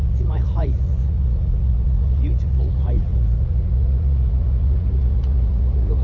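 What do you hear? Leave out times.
Narrowboat engine running steadily while the boat is under way, a constant low drone, with short stretches of voices over it.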